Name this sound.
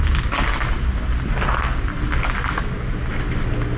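footsteps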